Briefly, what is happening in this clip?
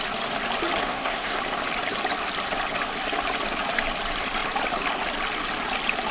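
Aquarium water trickling and bubbling steadily from the tank's filter and air bubbles, with many small pops and splashes.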